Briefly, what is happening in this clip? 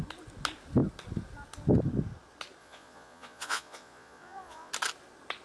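Handling noise on a handheld camera.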